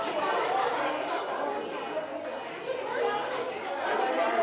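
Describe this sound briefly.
Chatter of several people talking at once, with no single voice standing out.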